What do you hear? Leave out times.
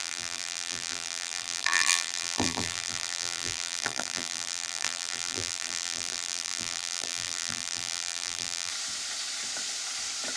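Floured chicken tenders deep-frying in hot oil, a steady sizzle.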